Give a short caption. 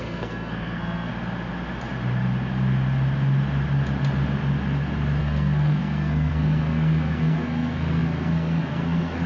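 Diesel trains passing through a station.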